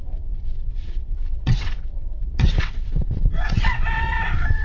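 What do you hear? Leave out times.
Metal spatula scraping and knocking against a wok while chopped meat is stirred: an irregular run of sharp clicks.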